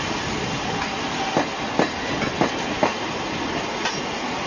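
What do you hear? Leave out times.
A steam locomotive passing at speed.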